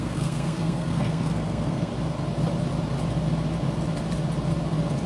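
Steady low hum of room background noise, with a few faint ticks.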